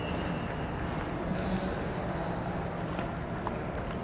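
Steady din of a large hall full of table tennis games, with celluloid balls ticking off paddles and tables; a few sharper clicks near the end as a rally gets going at the near table.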